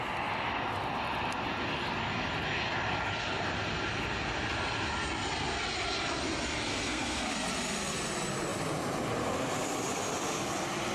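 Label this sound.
jet airliner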